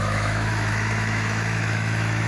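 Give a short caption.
New Holland tractor's diesel engine working hard as the tractor ploughs through deep water, its engine speed rising and falling several times, with the tyres and towed cultivator churning and splashing the water.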